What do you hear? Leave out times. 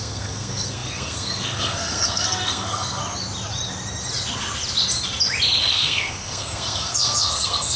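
Wild birdsong.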